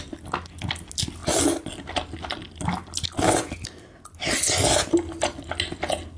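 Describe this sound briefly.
Spaghetti in creamy sauce being slurped up and chewed.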